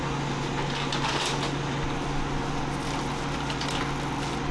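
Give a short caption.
Steady kitchen machine hum with handling noise: sesame seeds rustling and scraping as bagel dough is pressed into a tray of them, and soft taps as coated bagels are set on a metal baking sheet.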